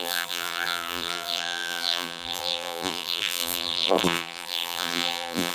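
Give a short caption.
Gloved hands working chunks of raw seasoned meat in a tray: faint wet handling sounds.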